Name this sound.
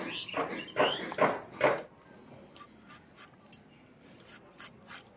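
animal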